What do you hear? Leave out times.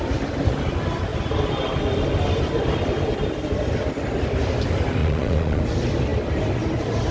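Underground metro station ambience picked up while walking through a corridor: a steady low rumble and hum.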